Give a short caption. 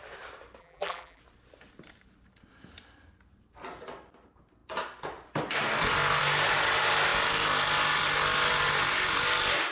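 Cordless Milwaukee impact driver driving screws through a top roller bracket into a garage door panel.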